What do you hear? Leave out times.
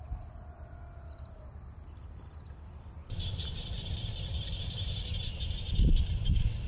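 Steady, high-pitched chorus of insects with a regular pulse, over a low rumble.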